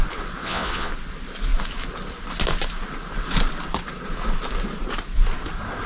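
Slow footsteps on dry leaf litter with a few sharp crackles of twigs, over a steady high-pitched insect drone.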